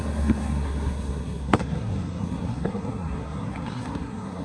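Fireworks shells bursting at a distance: three sharp bangs, the loudest a little under one and a half seconds in. A car drives past near the end.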